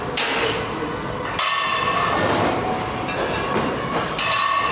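Sharp metallic clanks of gym equipment, a few over several seconds, over a steady background din.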